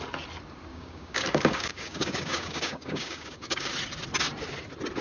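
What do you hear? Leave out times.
Clear plastic packaging bag crinkling and rustling as it is handled, with light taps and scrapes on a cardboard box, in short irregular rustles.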